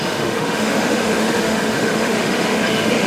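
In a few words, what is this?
traffic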